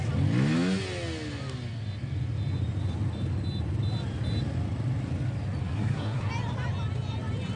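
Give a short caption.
Motor scooter engine running steadily at low speed.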